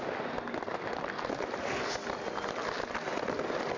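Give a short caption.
New Year's Eve fireworks and firecrackers going off by the dozen all at once: a steady, dense crackle of overlapping pops and bangs that never lets up.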